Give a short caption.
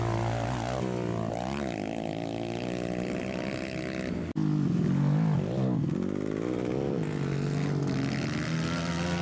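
Several dirt-bike engines revving up and down as they race around a dirt grasstrack, the pitch rising and falling with the throttle through the corners and straights.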